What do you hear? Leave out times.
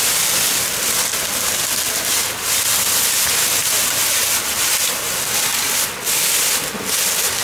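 Dry vegetation rustling, with irregular crackles throughout.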